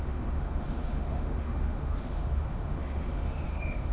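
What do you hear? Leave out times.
Ambience of birds chirping faintly over a steady low rumble.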